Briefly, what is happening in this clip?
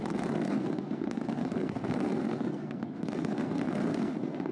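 Fireworks display going off in rapid succession: a loud, continuous barrage of bursts and crackles with no pause.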